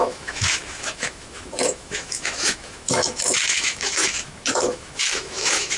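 Handling of tiny plastic figure accessories and a black foam packaging insert: a string of quiet, short clicks and rustles as small parts are set down on a table and the foam tray is lifted.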